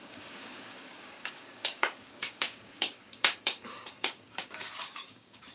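About two seconds in, an irregular run of about a dozen sharp clicks and snaps sets in and lasts some three seconds, over a faint steady hiss.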